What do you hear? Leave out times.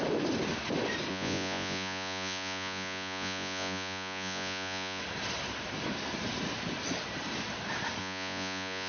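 Freight cars of a passing train rolling by, with wheels clicking over the rail joints.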